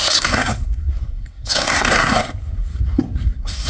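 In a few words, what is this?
scraping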